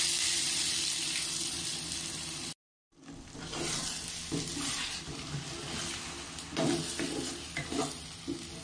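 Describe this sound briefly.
Tadka of cumin seeds and dried red chillies crackling and spitting in hot oil in a pan.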